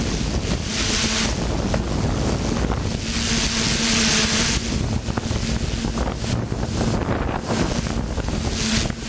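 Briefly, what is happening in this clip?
FPV drone's motors and propellers humming at a steady pitch, heard from the drone's own camera, under loud rushing wind noise on the microphone that swells and fades.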